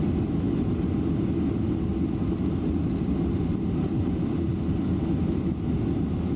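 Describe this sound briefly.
Steady cabin noise of a Boeing 747-400 in descent, heard from a window seat over the wing: a deep, even rush of engines and airflow past the extended flaps.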